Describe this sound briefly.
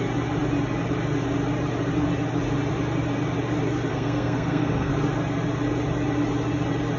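Steady mechanical hum of the restroom's ventilation.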